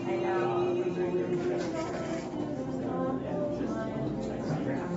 Lomas Blvd NE, Albuquerque, NM, USA - Humble Coffee - The Rush
Recorded with Tascam DR-40.